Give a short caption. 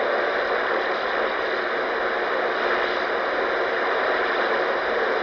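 CB radio receiver hissing with a loud, steady rush of static, with faint voices of distant stations buried in it. This is the sign of rough band conditions.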